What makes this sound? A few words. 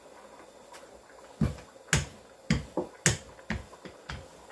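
rolling pin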